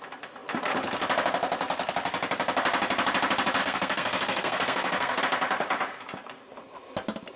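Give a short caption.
Yoder LK90 power hammer running with thumbnail shrinking dies, a rapid stream of blows on a sheet-metal panel being shrunk.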